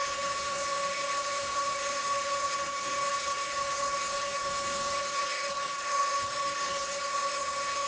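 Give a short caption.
CNC plasma table with a Razorweld 45 A plasma cutter cutting 3/16-inch mild steel plate: a steady hiss of the arc and air with a constant high-pitched whine.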